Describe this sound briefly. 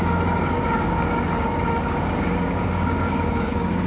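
Zipper TS-22 mower's engine running steadily under way, with small shifts in pitch, on a test run with a newly fitted deck drive belt.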